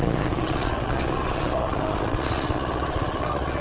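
Enduro dirt bike engine running steadily at low speed on a rocky trail, heard close up as a rapid, even beat.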